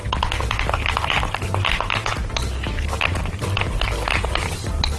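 Light, irregular clicks and taps from hands working a small bowl and scattering chocolate over coconut dessert balls. They come thickest in the first couple of seconds and sparser after.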